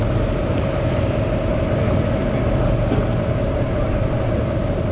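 A steady, unchanging low engine drone with a constant hum above it.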